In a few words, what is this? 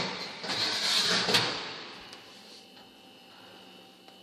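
oven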